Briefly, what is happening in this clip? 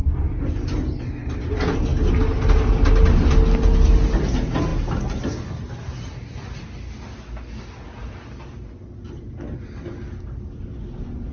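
Hydraulic elevator's doors sliding open on arrival, the door mechanism running with a steady hum and some clicks and rattles.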